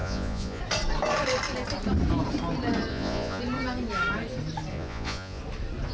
audresseles, markttag, musiken
mittags auf dem markt, stimmen von passanten, plötzliches einsetzen der beschallungsanlage eines musikstandes - musik cuts original
fieldrecordings international:
social ambiences, topographic fieldrecordings